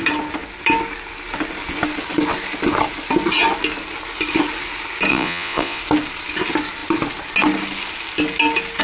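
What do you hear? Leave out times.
A metal ladle scrapes and knocks against the side of an aluminium pot as minced meat and potatoes are stirred and fried, in a quick run of clicks.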